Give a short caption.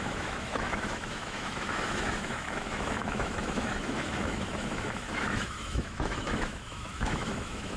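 Mountain bike riding fast down a dirt trail: wind rushing over the camera's microphone and a steady rumble and rattle from the tyres and bike on rough ground, the level rising and dipping unevenly with the terrain.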